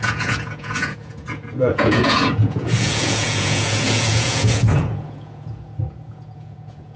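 A few clattering knocks, then a kitchen tap runs for about two seconds and is shut off.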